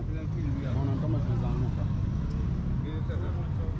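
Street sounds at a roadside market: untranscribed voices talking over a steady low rumble of motor traffic.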